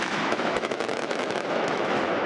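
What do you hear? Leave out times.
Aerial fireworks going off in a dense, unbroken barrage: rapid crackling and bangs from crackling stars and shell bursts, with no pauses.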